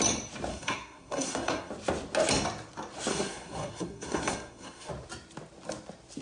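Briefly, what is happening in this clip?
Irregular knocks, thuds and scraping from hands and a pipe wrench working at the steam valve inside a convector radiator's enclosure.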